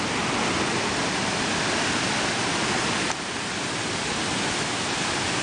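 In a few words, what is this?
waterfall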